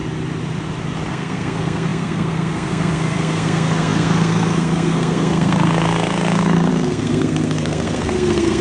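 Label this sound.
truck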